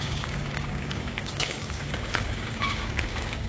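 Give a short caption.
Bicycle tyres crunching over loose gravel: a dense run of small crackles over a low rumble.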